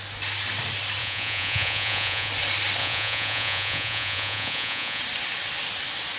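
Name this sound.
frying food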